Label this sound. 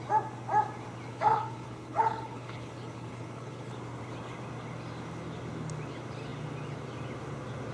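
dog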